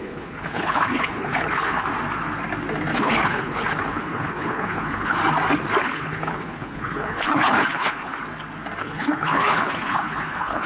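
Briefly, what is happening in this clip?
Sea water splashing and lapping around a wooden boat.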